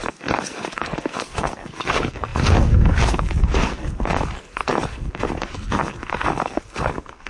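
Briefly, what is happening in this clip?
Hiking boots crunching steadily on a dry, stony dirt trail at walking pace.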